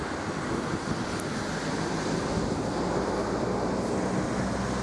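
Strong wind buffeting the microphone: a loud, steady rumble with no break.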